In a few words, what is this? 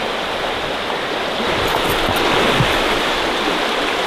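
river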